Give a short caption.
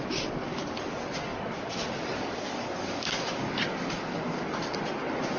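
Handling noise: rubbing and scraping against the camera's microphone, with scattered short clicks over a steady hiss.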